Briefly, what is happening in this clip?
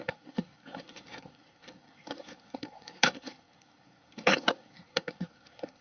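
Stainless-steel utensils clinking and knocking against each other: scattered sharp metallic clicks, with a few louder clusters.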